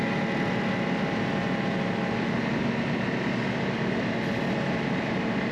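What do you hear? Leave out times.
Knocks and clatter of gear handled in a plastic rear storage trunk.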